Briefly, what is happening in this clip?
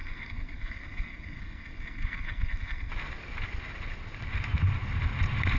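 Mountain bike rattling and clattering as it rolls down a rough, rocky dirt trail, with wind rumbling on the microphone.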